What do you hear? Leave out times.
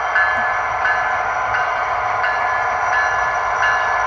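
Model diesel-hauled passenger train running past.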